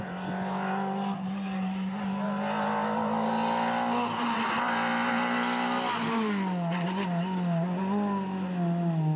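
Renault Twingo rally car's four-cylinder engine held at high revs as it approaches at speed, loudest about five seconds in. About six seconds in the pitch drops sharply as the car passes and goes away, then rises and falls a few times.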